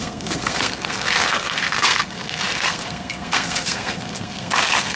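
Footsteps crunching on loose gravel: a string of irregular steps.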